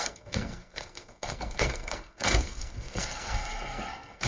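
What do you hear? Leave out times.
Sports-card box and packs being opened by hand: scattered small knocks and clicks of cardboard and cards.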